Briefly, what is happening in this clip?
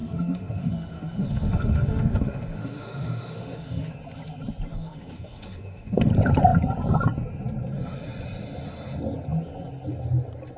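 Scuba breathing heard underwater through a regulator.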